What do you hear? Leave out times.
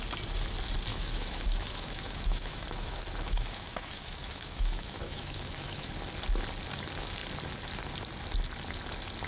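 Pieces of salted sultan fish deep-frying in a wok of hot oil: a steady sizzling hiss with scattered crackles and pops.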